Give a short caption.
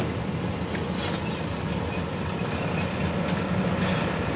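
Steady low rumble of road traffic and the car's own running, heard from inside the cabin, with heavy lorries passing close alongside.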